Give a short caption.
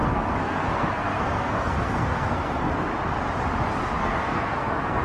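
Jet airliner passing low overhead on final approach to land, its engines a loud rushing roar with a high whine.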